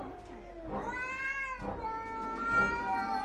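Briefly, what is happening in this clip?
Two domestic cats in a face-to-face standoff, yowling.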